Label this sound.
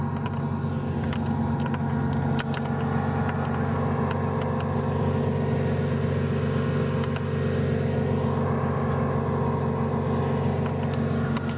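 vehicle engine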